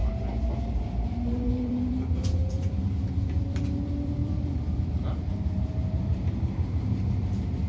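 MTR A-Train electric multiple unit heard from inside the car: the traction motors and inverters whine in tones that climb in steps as the train picks up speed, over a steady low rumble of wheels on rail, with a few sharp clicks about two to three seconds in.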